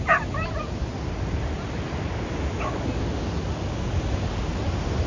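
Steady rush of breaking surf and wind. A dog barks a few short times about half a second in and once more around two and a half seconds in.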